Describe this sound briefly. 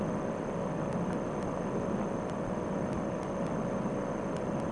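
Fresh Breeze Monster paramotor's two-stroke engine and propeller running in flight, a steady, dull drone that holds one pitch.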